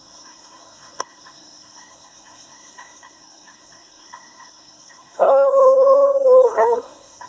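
An American hunting hound baying: one long held howl starts about five seconds in and drops away at its end, followed by a short second bay near the end. It is the voice of a hound working an armadillo. Steady night-insect chirring runs underneath.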